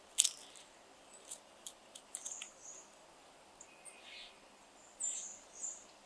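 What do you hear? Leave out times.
Crows pecking and crunching food on gravel: a scatter of short, sharp clicks and taps, with small birds chirping and whistling in the background.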